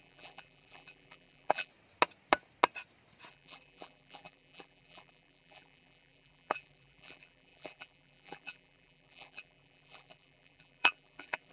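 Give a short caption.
Cleaver chopping pork belly on a round wooden chopping block: irregular knocks of the blade on the wood, mostly light taps.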